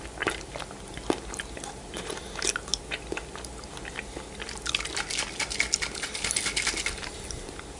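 Close-miked chewing of blue candy-coated strawberries, with crisp crunches of the hard coating; one sharp crunch about a second in is the loudest. From about five seconds in, a dense run of quick crackles and clicks.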